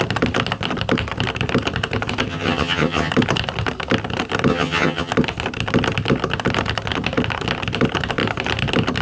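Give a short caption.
Fast, continuous typing on a mechanical keyboard.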